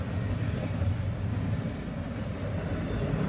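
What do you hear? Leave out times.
Double-stack intermodal freight train cars rolling past close by.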